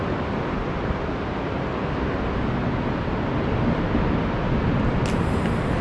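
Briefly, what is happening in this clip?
Steady rush of ocean surf mixed with wind buffeting the microphone.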